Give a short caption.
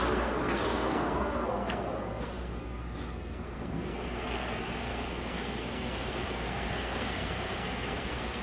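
Spindle and gear train of a large engine lathe winding down.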